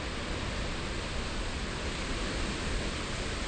aubignan, trees and wind
In the early evening of a hot summer day. A strong wind coming up shaking the trees and leaves.
topographic field recordings - international ambiences and scapes